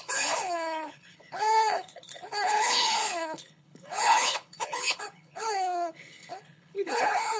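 Baby girl laughing hard in a string of high-pitched, drawn-out squealing bursts, one after another, each about half a second to a second long.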